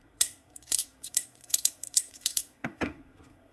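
Folding pocketknife flicked open and shut over and over, its blade snapping against the stop and detent in a quick run of about ten sharp, clicky clacky metal clicks over two and a half seconds.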